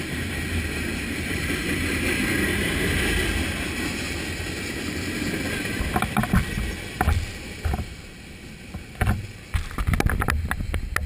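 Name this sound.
freight train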